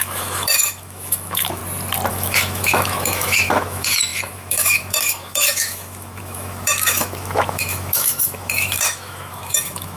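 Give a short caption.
Metal spoon and fork clinking and scraping against a ceramic plate while eating: irregular sharp clicks, with a few quieter stretches between them.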